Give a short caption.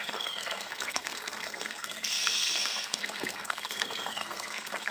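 Steady trickle of running water in a shallow bird bath, with an Oriental magpie-robin splashing as it bathes.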